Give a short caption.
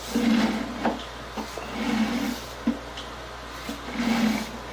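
Sewer inspection camera's push cable being pulled back through a drain line in strokes.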